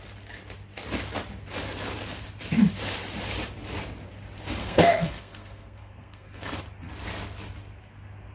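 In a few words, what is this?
plastic packaging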